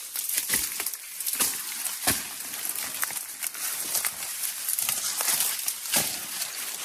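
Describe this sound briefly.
Footsteps pushing through dense dry brush.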